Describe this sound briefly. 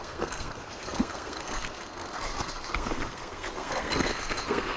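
Shallow river water rushing and splashing: a steady noisy wash with many small splashes.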